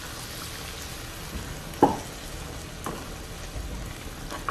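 A skillet of peppers, onion, beans and corn, with water just poured in, sizzling softly and steadily in a cast iron pan, with a few short sharp pops about one and a half, two and a half and four seconds in.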